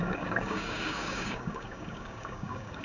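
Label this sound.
scuba bubbles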